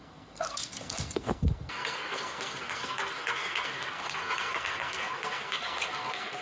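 After a quiet second, a few loud knocks and bumps, then many people clapping and cheering from the surrounding apartment windows and balconies: a dense, steady patter of distant applause.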